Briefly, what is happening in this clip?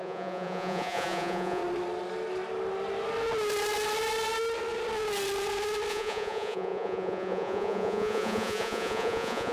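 Historic Formula 1 car engines running at high revs, the pitch rising and falling as they drive.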